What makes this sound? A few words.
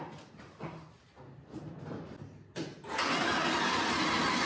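car engine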